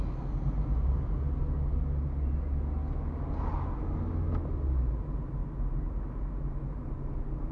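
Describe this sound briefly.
Car cabin driving noise: a steady low engine hum and tyre noise on asphalt.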